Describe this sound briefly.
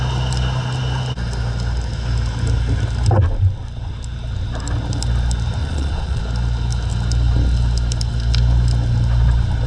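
Underwater sound picked up by a camera in a waterproof housing.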